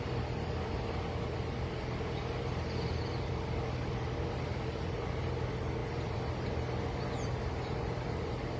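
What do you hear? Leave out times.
A vehicle engine idling, a steady low hum over a constant rushing noise.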